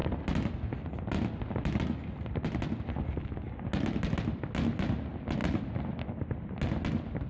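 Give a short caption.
Fireworks display.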